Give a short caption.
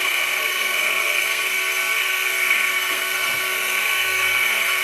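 Belt grinder running with a steady high whine while a small metal knife-handle fitting is ground against the belt over a small contact wheel.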